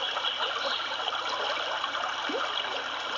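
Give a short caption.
River water flowing and trickling steadily, a continuous even rush.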